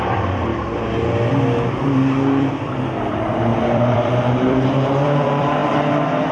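Hatchback race car engine running hard on a circuit, its pitch holding, then stepping and sliding up and down as the driver works the throttle and gears through a corner.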